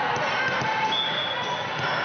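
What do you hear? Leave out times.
Indoor volleyball in a large sports hall: a steady din of many players' and spectators' voices calling and shouting, echoing off the hall, with sharp slaps of the ball being hit and bouncing on the court.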